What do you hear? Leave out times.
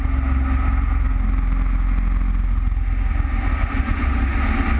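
Jet boat engine running hard at speed, its pitch rising and falling as the boat works through shallow rapids, over rushing water.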